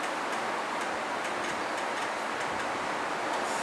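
Steady hiss of room noise with faint, irregular light ticks in it.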